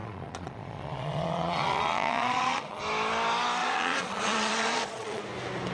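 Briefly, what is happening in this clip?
Tuned 500 hp Lancia Delta Integrale 16v's turbocharged 2.0-litre four-cylinder accelerating hard on track. The engine note climbs and drops again and again through gear changes and swells loudly as the car passes.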